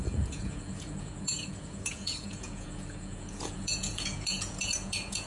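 Spoons and bowls clinking at a meal: a couple of sharp clinks, then a quick run of clinks about four seconds in.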